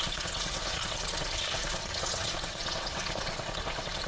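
Boiled potato chunks sizzling in hot oil in a non-stick kadai, stirred with a slotted spatula, with a few light clicks and knocks as the spatula turns them in the pan.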